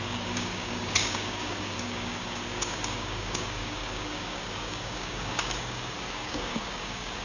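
A few faint, sharp clicks and taps of a small screwdriver on the screw and plastic base of a netbook as the screw is undone, over a steady low mechanical hum in the room.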